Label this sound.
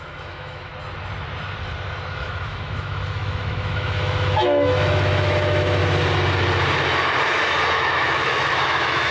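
diesel train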